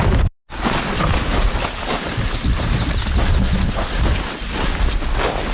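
Footsteps through dry grass and dirt on a slope: irregular rustling, crunching steps with low thumps, starting about half a second in after a brief silence.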